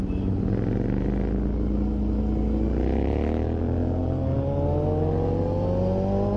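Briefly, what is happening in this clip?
Royal Enfield Continental GT 650's parallel-twin engine under way, picked up by a mic inside the rider's helmet. The engine pitch climbs steadily as the bike accelerates.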